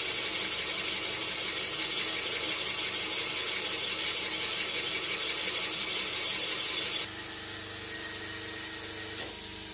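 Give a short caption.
Cylinder boring bar cutting a cast iron Ford Windsor cylinder bore out 30 thou oversize, the tool bit squealing against the bore wall.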